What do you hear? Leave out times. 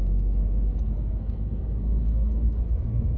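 A car driving on an open road, heard from inside the cabin: a steady low rumble of engine and tyres.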